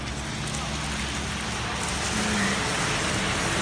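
A trolleybus driving through standing floodwater, its wheels making a steady rushing splash that grows slightly louder.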